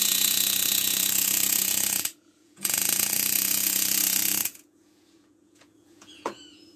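Hand-held power engraving tool cutting into a brass plate clamped in an engraver's vise: a loud steady buzz for about two seconds, a short break, then about two more seconds before it stops. A single sharp click comes about six and a half seconds in.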